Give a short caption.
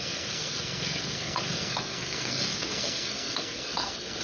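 Sliced pig heart sizzling in hot oil in a wok as it is stir-fried, a metal ladle scraping and knocking against the pan.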